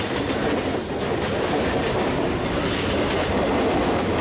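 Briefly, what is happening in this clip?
Freight train cars, covered hoppers and boxcars, rolling past close by: a steady rumble of steel wheels on rail with irregular clicks over the rail joints.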